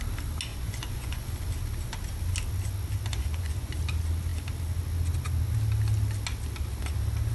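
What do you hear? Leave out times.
A few faint, scattered light clicks and taps of a screwdriver shaft being fed through a Brembo brake lever's barrel and pivot, over a steady low hum.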